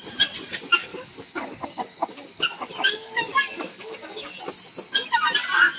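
Animal calls: many short, irregular clucks and chirps over a faint steady high-pitched tone.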